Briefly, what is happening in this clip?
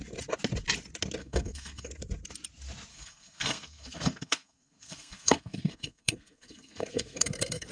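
Irregular small metallic clicks and knocks from a plumbing fitting under a basin being screwed on and tightened by hand.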